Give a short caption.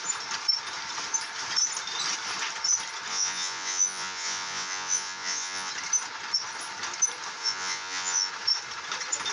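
Puffed-rice (muri) roasting machine running: a steady rattling hiss as the rice is roasted, with many small crackles throughout.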